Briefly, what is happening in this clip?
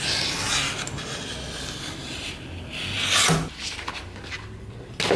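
Utility knife cutting through a sheet of leather on a plastic cutting board.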